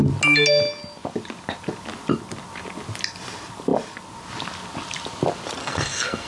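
A short rising run of ringing tones just after the start, then scattered small clicks and crunches of someone chewing food with their mouth close to the microphone.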